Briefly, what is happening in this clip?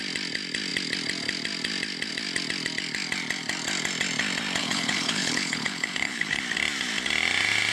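Chainsaw idling steadily on the ground with an even, rapid pulse.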